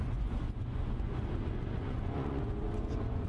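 Steady engine and road noise inside the cabin of a 2008 BMW 335i, with its twin-turbo 3.0-litre inline-six, moving at highway speed. The noise is a deep, even rumble, and a faint engine hum joins it about halfway through.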